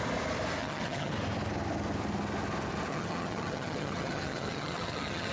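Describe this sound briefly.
Rally car engines running hard under load as the cars drive through a bend on a wet road, with the hiss of tyre spray.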